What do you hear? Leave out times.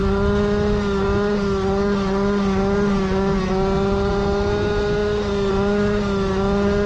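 Go-Ped scooter's small two-stroke engine with an expansion-chamber exhaust, held at steady revs while riding, its pitch wavering only slightly.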